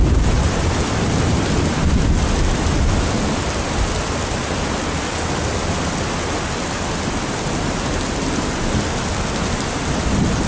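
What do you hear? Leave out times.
Steady rainfall.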